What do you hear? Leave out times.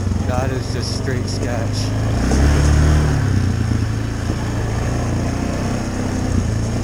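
Yamaha single-cylinder ATV engine running at low revs.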